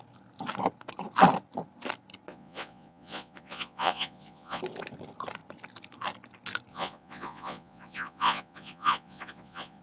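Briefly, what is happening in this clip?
Thin, crisp vegetable crackers being bitten and chewed close to the microphone.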